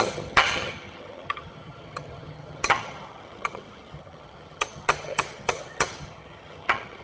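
Hammer striking a breaker bar held against a Saab 9-5's CV axle, tapping the axle's inner end out of the intermediate shaft: about fifteen sharp knocks at uneven intervals.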